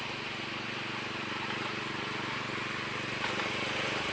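An engine running steadily with a fast, even pulse, slowly growing louder.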